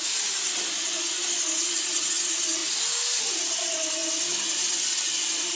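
Electric angle grinder with a sanding disc grinding and shaping a solid wooden handrail curve: a steady high-pitched whine, its motor pitch wavering as the disc is pressed into and eased off the wood.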